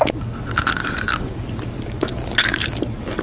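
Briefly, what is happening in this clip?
Close-miked biting and chewing of a green-coated ice cream bar, with irregular crunches and crackles of the hard coating.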